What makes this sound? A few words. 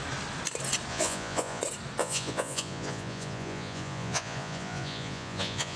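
pot and utensil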